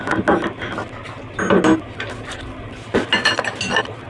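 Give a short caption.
Metal clinks and knocks of a spanner and hand tools on the steel head of a Boxford VM30 milling machine as the spindle housing is bolted down and tightened.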